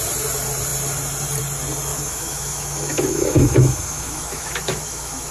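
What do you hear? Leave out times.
Water poured from a plastic gallon jug into a metal pan of sausage pieces.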